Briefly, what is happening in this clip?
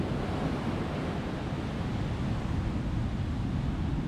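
Sea waves washing onto the shore in a steady, swelling rush, with wind on the microphone adding a low rumble.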